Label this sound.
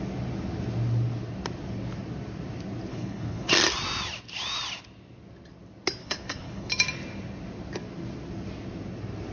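impact wrench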